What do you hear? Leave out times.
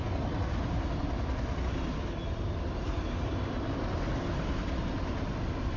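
Freight train of autorack cars rolling past fast and close: a loud, steady noise of steel wheels on rail.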